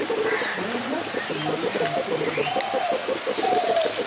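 Doves cooing, with a few short high chirps of small birds near the end.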